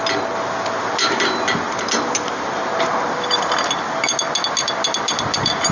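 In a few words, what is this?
metal gate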